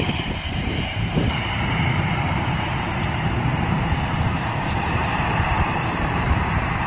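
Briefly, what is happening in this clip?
Jet engines of a Boeing 737 airliner running steadily on the runway, a continuous rushing hiss heard at a distance, over a low uneven rumble of wind on the microphone.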